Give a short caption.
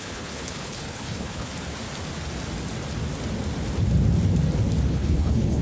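Heavy rain pouring steadily, with thunder rolling through it.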